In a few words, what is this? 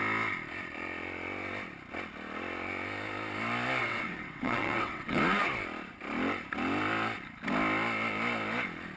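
dirt bike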